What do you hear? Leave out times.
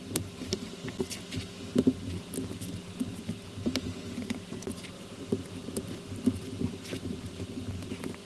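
Plastic LEGO-compatible bricks clicking and rattling as they are pressed together and handled: many irregular sharp clicks over a steady low hum.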